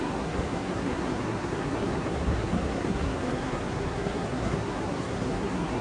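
Heavy rain pouring down and splattering on wet wooden deck boards, a steady, even hiss.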